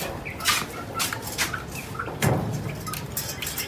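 Hands tying a pole to a metal pipe: short rustles and knocks from the rope and pole being handled, with one louder knock about two and a half seconds in.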